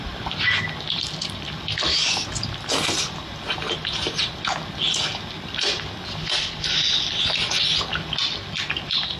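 Close-up wet eating sounds of a person chewing and slurping braised octopus tentacles in thick spicy sauce, with many short, irregular mouth smacks and clicks.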